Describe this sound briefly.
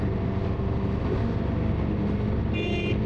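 Motorcycle engine running under throttle.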